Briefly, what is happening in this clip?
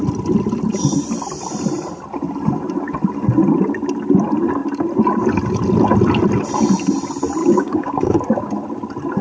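Water churning and bubbling as a free-diver kicks with fins underwater, heard from an underwater camera.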